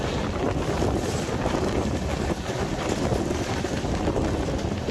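Loud, steady wind rush on a microphone held out of a moving passenger train, with the train's low running rumble beneath it.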